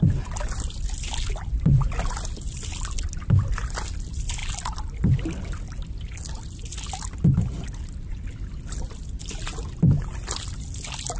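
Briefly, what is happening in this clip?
A wooden paddle stroking a small outrigger boat along at an even pace.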